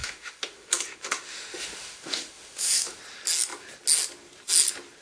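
Hand ratchet wrench clicking as a freshly loosened bolt is backed out: scattered clicks at first, then from about halfway in a regular short run of clicks about every two-thirds of a second with each back-stroke.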